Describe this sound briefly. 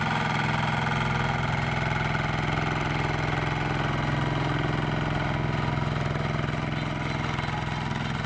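Two-wheel walking tractor's single-cylinder diesel engine running steadily while pulling a loaded trailer.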